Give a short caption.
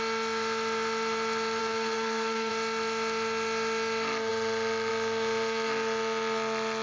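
Homemade CNC mill's spindle whining steadily as a 3 mm three-flute end mill cuts aluminium.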